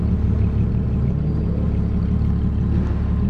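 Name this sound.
car engine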